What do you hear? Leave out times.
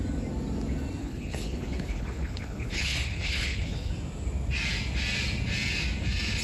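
Bird-park ambience: a steady low background rumble with scattered short bird calls.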